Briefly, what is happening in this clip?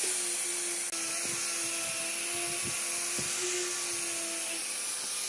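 Angle grinder with a sanding disc.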